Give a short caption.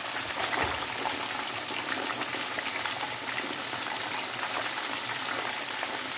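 Whole mojarra fish deep-frying in hot oil in a pan: a steady crackling sizzle.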